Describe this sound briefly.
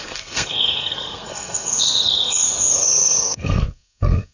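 A large wild animal roaring and growling in short separate bursts.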